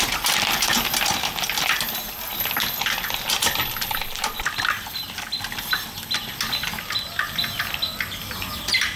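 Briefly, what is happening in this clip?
Chickens flapping about and chirping, with scattered knocks and clatter.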